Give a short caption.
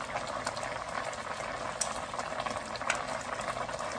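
Pot of cassia-leaf curry at a rolling boil, bubbling steadily, with a few light clicks and plops as pieces of fried pork belly are dropped in with tongs.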